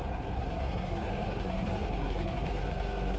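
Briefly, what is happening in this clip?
Citroën 2CV's newly fitted Burton 652 air-cooled flat-twin engine idling at a steady level. The owner finds the idle a bit up and down and is not sure why.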